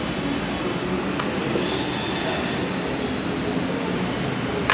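Steady rumbling background din with no clear rhythm, and one sharp knock near the end.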